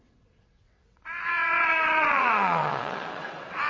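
A man's long, loud, drawn-out wail of 'owww' into a microphone, starting about a second in and sliding steadily down in pitch over about two seconds, with a short 'ow' starting just before the end. It is a comic impression of a disappointed father's groan.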